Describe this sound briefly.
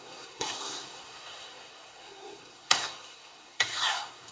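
Red Thai curry of coconut milk and curry paste sizzling in a pan as it is stirred.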